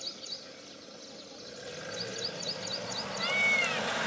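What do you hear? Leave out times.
Small birds chirping in quick runs of short high notes.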